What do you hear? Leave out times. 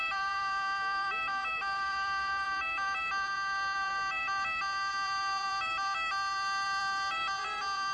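Ambulance siren sounding continuously in a steady, regularly repeating pattern through street traffic.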